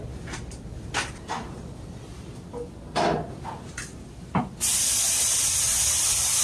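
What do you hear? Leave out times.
Stainless steel dog-food bowls clinking and knocking as they are handled on a metal mesh wagon.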